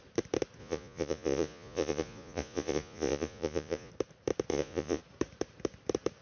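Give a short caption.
Fireworks display.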